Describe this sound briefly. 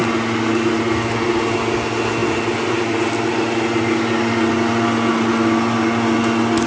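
Electric countertop blender running steadily, grinding a wet chilli-and-shallot spice paste (bumbu) smooth, a loud even motor whine at an unchanging pitch.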